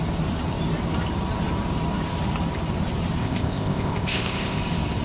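Steady low rumble of industrial machinery with a faint steady whine over it. A brief hiss comes about two and a half seconds in, and a louder hiss from about four seconds in.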